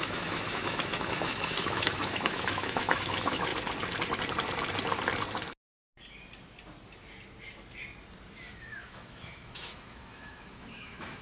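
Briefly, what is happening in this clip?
Thick coconut-milk chicken stew simmering in a pan, its sauce bubbling with a dense crackle of small pops.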